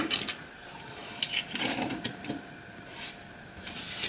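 Small diecast metal toy trucks being handled on a wooden tabletop: a few light clicks and knocks as they are set down, then soft scraping and rubbing as they are slid into line, with a brief brushing hiss about three seconds in.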